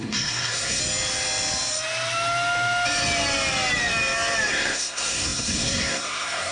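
A power tool cutting. Its motor whine bends up and down in pitch as the load changes, over a loud gritty cutting noise, with a brief dip about five seconds in.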